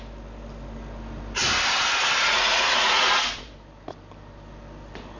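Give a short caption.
Handheld CO2 fire extinguisher discharging in hissing blasts to put out a fire in a laser cutter's bed.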